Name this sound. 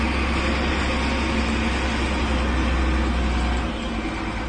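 machine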